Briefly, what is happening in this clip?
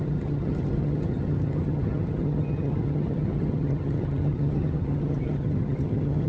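Airliner cabin noise on final approach: a steady rumble of jet engines and airflow with a steady hum over it.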